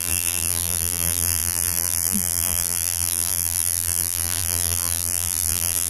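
Meat sizzling on foil in a kettle grill: a steady crackling hiss.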